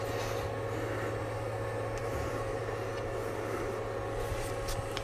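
Steady machine hum with a few faint light ticks.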